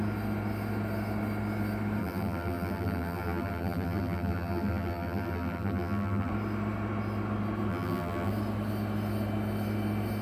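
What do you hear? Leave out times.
A steady low machine hum that holds the same pitch and level throughout, with a faint hiss above it.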